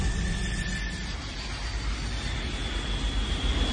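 Jet airliner engines running at high power as the plane climbs: a steady rumble with a faint high whine.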